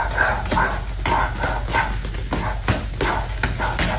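Boxing gloves smacking into a partner's held-up gloves in a fast six-punch combination (jab, cross, uppercut, jab, cross, hook), several sharp knocks over about three seconds, with puffs of breath between them.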